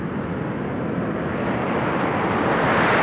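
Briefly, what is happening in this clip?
Jet engine roar of a B-2 Spirit stealth bomber's four turbofans as it comes in low over the runway toward the microphone, growing steadily louder and higher in tone.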